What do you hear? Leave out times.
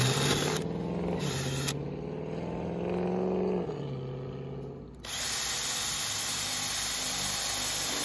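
Cordless drill boring a hole through the van's roof with a twist drill bit.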